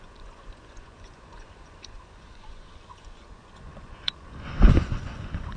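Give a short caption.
Shallow surf water swishing around a wading angler, with faint ticking from a baitcasting reel being wound.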